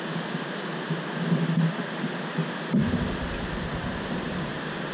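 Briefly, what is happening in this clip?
Steady rush of water pouring through a dam's open spillway gates, with a few knocks and thumps from handling the kayak and rod.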